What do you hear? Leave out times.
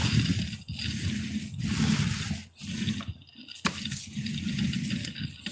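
Paint roller on an extension pole spreading thick waterproofing coating over wood in repeated strokes, with a wet, sticky sound.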